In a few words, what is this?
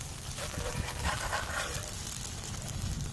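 frying food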